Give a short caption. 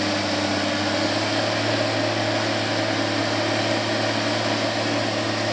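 Claas Xerion tractor's diesel engine running steadily while it pulls a tillage implement through the field.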